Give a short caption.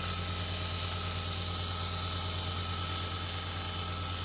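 Electric belt grinder running steadily with a motor hum, and the hiss of a D2 steel Bowie knife blade being ground on the abrasive belt to sharpen it. The grinding sound shifts slightly a few times.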